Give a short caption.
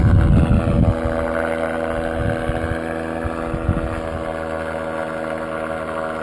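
Powered paraglider's engine and propeller droning steadily in flight, going a little fainter as it flies off.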